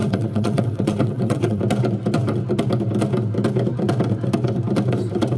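An ensemble of Korean barrel drums (buk) beaten with sticks, playing a fast, dense, continuous rhythm.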